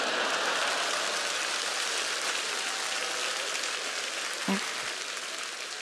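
Studio audience applauding, starting at once and slowly dying down.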